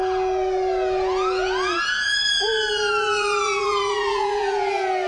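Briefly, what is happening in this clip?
Siberian husky howling in long held notes, three of them with short breaks between. Under it a siren wails in slow rising and falling sweeps.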